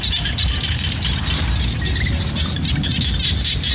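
Outdoor ambience of small birds chirping rapidly and repeatedly, with a steady low rumble underneath.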